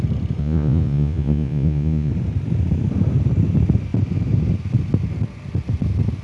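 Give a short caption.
Wind rumbling and buffeting on a helmet camera's microphone while riding a motorcycle, with the BMW R 1250 GS's boxer-twin engine running underneath.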